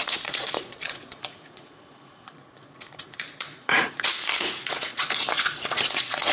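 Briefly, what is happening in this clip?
Foil Pokémon TCG booster pack wrapper crinkling in the hands as it is picked up and handled.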